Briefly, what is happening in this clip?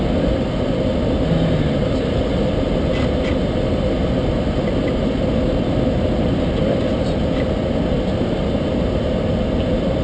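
Light aircraft's engine and propeller droning steadily in the cabin during the climb after takeoff.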